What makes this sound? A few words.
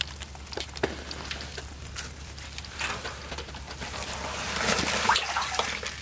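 water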